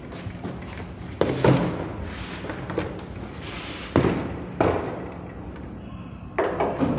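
A few sharp knocks and clunks from a wheeled luggage trolley bumping about in a lift, a second or more apart. The background noise jumps up suddenly near the end.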